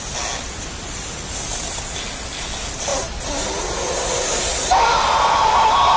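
A man's drawn-out hissing 'ffff' that builds louder and breaks into a strained, rasping 'uuuu' about five seconds in: the rage-face 'FFFUUUU' outburst.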